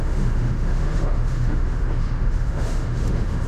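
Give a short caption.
Inside a stopped passenger train car: the train's steady low hum runs throughout, with other passengers' voices talking indistinctly in the background.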